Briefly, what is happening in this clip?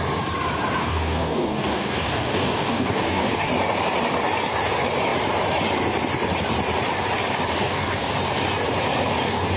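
Express train hauled by an electric locomotive passing at full speed: a loud, steady rush and rattle of wheels on the rails.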